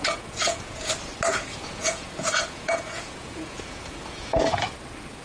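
A metal spoon clinks and scrapes against a blue enamelware bowl as biscuit dough is worked out of it onto a floured pastry cloth. About seven sharp ringing clinks come roughly two a second, then a heavier knock of the bowl comes near the end.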